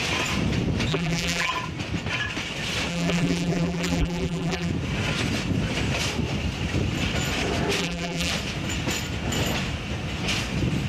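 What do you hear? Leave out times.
Jaffar Express passenger train running at speed, heard from on board by an open door or window: a steady rumble and rushing noise with wheels clacking over rail joints.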